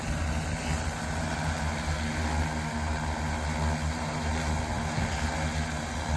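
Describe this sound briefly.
X1400 industrial multirotor drone hovering, its motors and propellers running with a steady low hum that holds an even pitch and level throughout.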